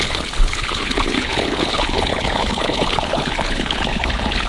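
Water running from a garden hose into a shallow muddy pool, a steady gushing trickle with many small splashes.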